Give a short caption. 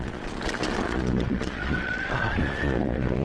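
Mountain bike tyres rumbling and rattling over a dirt singletrack on a descent, with wind buffeting the microphone in surges.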